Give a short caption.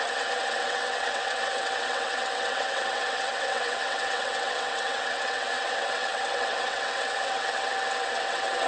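Benchtop mini lathe running with a steady motor-and-gear whine while it turns down the shoulder of a bushing.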